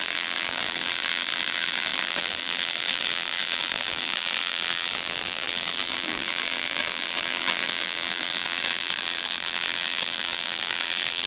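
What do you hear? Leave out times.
Laser cutter hissing steadily as its cutting head burns patterns through sheet metal, the sound sitting high.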